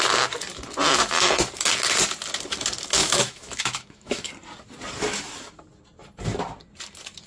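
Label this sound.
plastic packaging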